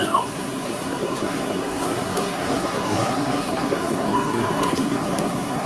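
Young macaque giving a brief squeak, then a short run of faint high chirps, over a steady background hum.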